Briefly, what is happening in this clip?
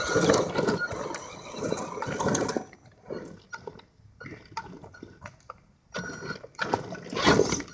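Electric 1/10-scale RC truck driving over wet creek stones.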